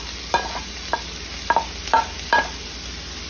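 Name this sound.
frying vegetables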